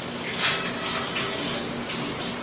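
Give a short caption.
Water running steadily from a tap, with occasional short splashes.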